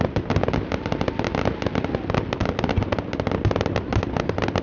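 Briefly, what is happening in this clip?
Fireworks display.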